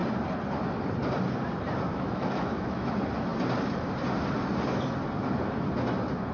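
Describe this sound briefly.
Passenger train running at speed, heard on board: a steady rumble of wheels on rail with faint clicks as the wheels pass rail joints.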